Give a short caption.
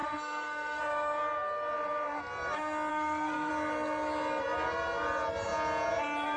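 Several plastic vuvuzela-style horns blown in long steady notes at different pitches, over a shouting crowd.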